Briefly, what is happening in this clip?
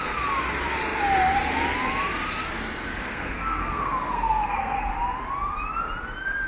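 Emergency-vehicle siren wailing.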